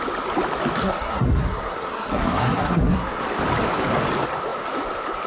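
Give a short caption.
Shallow river water rushing over a rocky riffle around a drifting kayak, under the steady, even drone of a Brood X 17-year periodical cicada chorus.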